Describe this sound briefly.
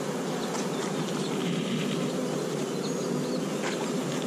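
Honey bees buzzing in a dense, steady drone from a hive frame crowded with bees held close to the microphone, with a few faint clicks scattered through.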